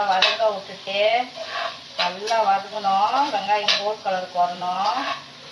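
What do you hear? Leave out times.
Metal spatula stirring sliced onions and spices frying in hot oil in a pot: repeated scraping strokes against the pan with a few sharp clinks, over sizzling oil.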